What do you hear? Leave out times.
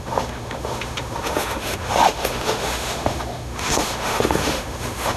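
Worn Adidas Gazelle suede sneakers being handled on the foot: a bare foot rubbing and slipping in the shoe, and the gum soles scuffing and tapping a hard floor, in scattered small rustles and clicks.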